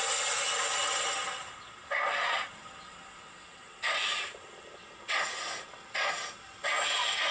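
YouChoos sound decoder in a model steam locomotive playing steam sounds through its small speaker: a steady hiss of escaping steam, then slow exhaust chuffs that come closer together as the engine gets under way.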